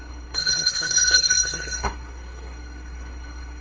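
A telephone ringing once: a high, trilling ring that starts about half a second in and stops after about a second and a half, over a steady mains hum.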